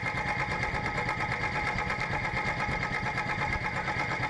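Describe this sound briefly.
Royal Enfield Classic Electra's single-cylinder four-stroke engine running steadily under way, heard from a camera mounted on the bike.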